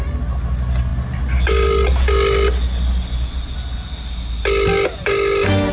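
Outgoing phone call ringing out: the British double-ring ringback tone, two pairs of short rings about three seconds apart, waiting for the other end to answer.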